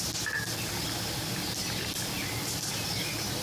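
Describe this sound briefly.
Small birds chirping over and over, with a few sharp clicks and knocks scattered through.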